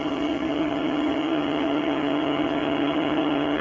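Steady electrical hum on a radio voice channel: a buzzy set of pitched tones that grows slowly louder and cuts off suddenly near the end.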